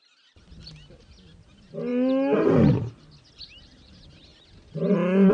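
Male African lion roaring: two long, deep roars about three seconds apart, the second near the end.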